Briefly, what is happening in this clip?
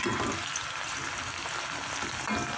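Red chilies, shallots and garlic sizzling in hot oil in a metal wok, with a metal spoon scraping and knocking against the pan now and then as they are stirred.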